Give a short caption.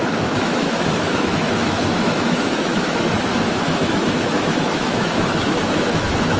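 A small waterfall splashing steadily down a stepped rock cascade into the pool below.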